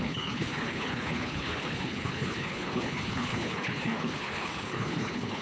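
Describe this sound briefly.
Container freight train rolling past: steel wheels of the loaded container flat wagons rumbling and clicking over the rail joints in a steady run.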